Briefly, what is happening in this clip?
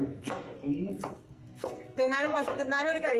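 A few irregular knocks of a knife on a cutting board, as food is being chopped.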